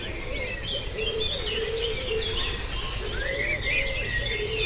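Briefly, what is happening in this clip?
A bird chorus ambience: many birds chirping and calling at once, their calls overlapping throughout.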